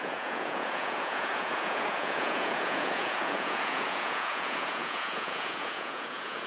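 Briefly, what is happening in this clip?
Four GEnx turbofan engines of a Boeing 747-8F freighter running on the ground, a loud, steady rush of jet noise as the aircraft moves along the airfield.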